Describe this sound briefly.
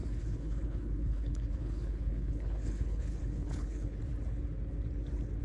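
A motorboat's engine running steadily nearby: a low rumble with a constant hum that holds one pitch, and a few light knocks and splashes of water.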